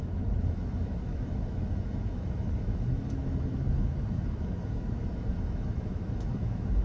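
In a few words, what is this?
vehicle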